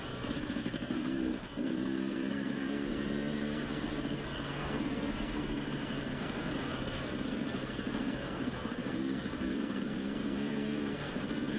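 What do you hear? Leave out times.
Motorcycle engine revving up and down continuously, its pitch rising and falling as the throttle is worked.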